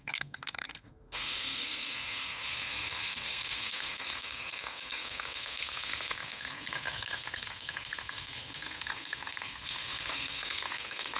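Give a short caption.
Aerosol can of black spray paint hissing in one continuous spray, applying a light first coat to a plastic toy limo.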